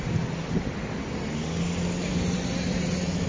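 Street traffic: vehicle engines and tyres running by with a steady low engine hum that grows stronger about halfway through, over wind rumbling on the microphone.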